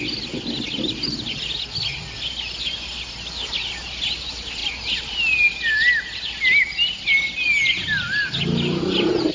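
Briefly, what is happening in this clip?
Outdoor wildlife ambience: dense, rapid high chirping of birds.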